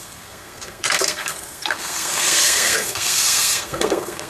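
Sheet-metal cover of a welding machine being lifted and slid off its chassis: a knock about a second in, then a scraping slide lasting nearly two seconds, then a few light knocks and clatters.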